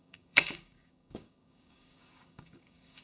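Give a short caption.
Hard plastic clicks and taps from AirPods Pro earbuds with foam tips and a clear plastic blister case being handled and set down.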